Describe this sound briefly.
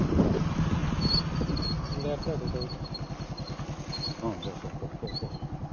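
Motorcycle engine running while riding, with wind rumble on the microphone.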